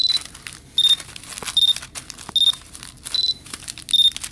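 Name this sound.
avalanche transceiver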